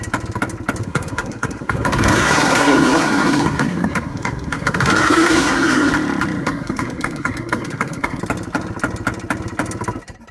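1978 Suzuki TS185C's air-cooled two-stroke single idling loud through its stock exhaust with the spark arrestor/silencer missing. It is revved twice, each time rising and falling back to idle, and then shut off about ten seconds in, leaving a few faint clicks.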